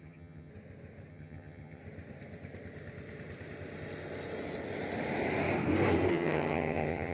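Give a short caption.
Motor vehicles passing on a road.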